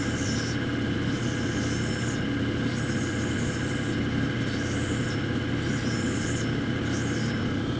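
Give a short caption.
Lapidary cabbing machine running steadily while a dichroic fused-glass cabochon is ground on its wet diamond wheel.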